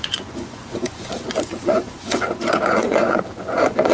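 Light clicking and rubbing of plastic Smart Doll Cortex frame parts as a leg joint is handled and bent, a run of small irregular clicks that gets busier in the second half.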